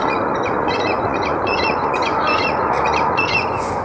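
A bird calling in a quick series of short, high chirping notes, over a steady background hiss.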